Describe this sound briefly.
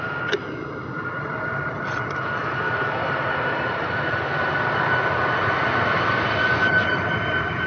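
Jet airliner passing close by.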